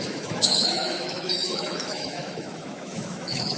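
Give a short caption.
Basketball game play: the ball bouncing on the court and short, high sneaker squeaks, with faint voices of players underneath.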